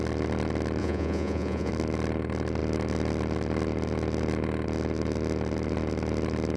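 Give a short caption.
Cessna 182RG's six-cylinder Lycoming engine and propeller droning steadily in flight, heard inside the cockpit with a hiss of rushing air over it.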